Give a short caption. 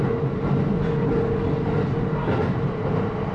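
Cabin noise of a JR East E531 series electric multiple unit running at speed: steady rumble of wheels on rail.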